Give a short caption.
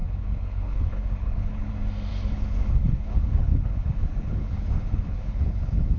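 Diesel engine of a mobile crane running steadily with a low hum while it hoists a prefabricated roof panel, under a rough low rumble.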